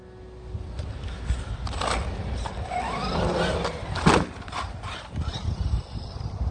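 JLB Cheetah brushless RC monster truck driving hard: its electric motor whines up and back down, over a low rumble of tyres and ground noise. A sharp knock about four seconds in.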